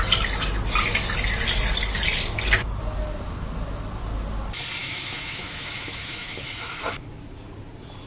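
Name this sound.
milk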